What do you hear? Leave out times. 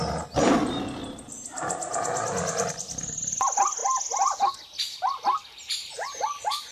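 A run of different animal calls, cut one after another. It opens with repeated calls from a flock of flamingos and moves to low calls.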